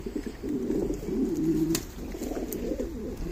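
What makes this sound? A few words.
pigeon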